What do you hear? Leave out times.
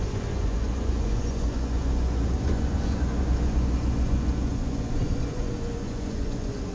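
Truck engine running and the cab rumbling and rattling while driving, heard from inside the cab.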